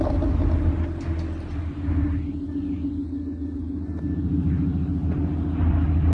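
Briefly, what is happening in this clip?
Car engine sounds: a car passes with its engine note sweeping down in pitch, a quieter rushing noise follows.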